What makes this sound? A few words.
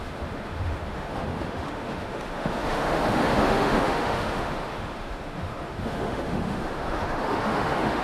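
sea waves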